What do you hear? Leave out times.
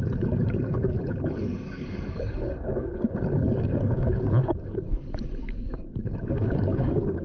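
Scuba diver's regulator breathing heard underwater.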